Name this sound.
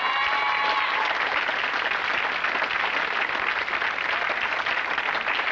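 audience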